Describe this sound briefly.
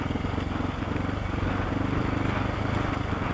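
Off-road motorcycle engine running hard along a rough dirt trail, revs rising and falling as the rider works the throttle, with a few sharp knocks from the bumpy track.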